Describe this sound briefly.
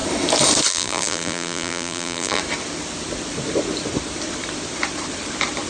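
A package being cut and worked open by hand: faint scratching and rustling.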